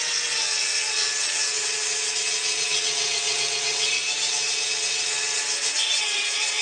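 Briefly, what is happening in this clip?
Electric angle grinder with a wire wheel scrubbing paint and rust off the steel grille shell of a 1953 Ford F100 truck: a steady motor whine whose pitch wavers and dips now and then, over the hiss of the wire bristles on the metal.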